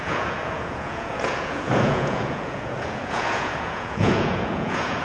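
Ice hockey play: skates scraping the ice with stick and puck clatter, and two loud thuds about one and a half seconds in and again about four seconds in.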